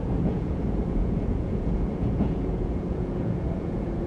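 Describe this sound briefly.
Running noise of a JR 381 series electric express train slowing into a station.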